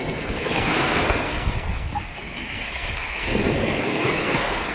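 Sea water washing and lapping around people wading in the shallows, with wind buffeting the microphone; the noise swells twice.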